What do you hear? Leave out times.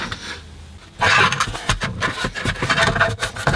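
Black plastic parts of a Briggs & Stratton push-to-prime carburettor and fuel tank assembly being handled and taken apart on a worktop: irregular clatters, knocks and rubbing, some sharp.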